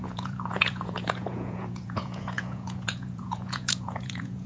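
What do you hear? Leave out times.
A child chewing cocktail shrimp close to the microphone: irregular wet smacking and clicking of the mouth.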